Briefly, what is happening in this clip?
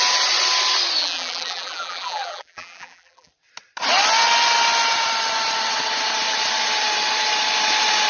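Small electric chainsaw cutting through a thin tree trunk and branches in several runs. Each run starts suddenly with a high motor whine whose pitch bends as the chain works through the wood, and each stops dead to near silence.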